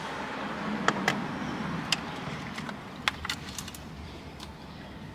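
Sharp clicks and light knocks with a steady rustle as the stock steering wheel is worked loose and pulled off the steering column.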